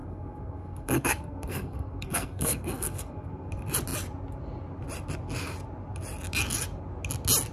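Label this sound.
file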